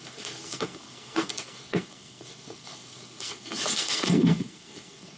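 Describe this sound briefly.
A cat with a cardboard tissue box stuck over its head bumping around a desk covered in papers. First comes a scatter of light knocks and taps.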